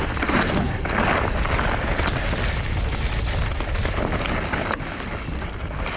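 Wind buffeting the microphone of a camera riding on a mountain bike descending a dirt trail, mixed with tyre noise and scattered small knocks and rattles from the bike.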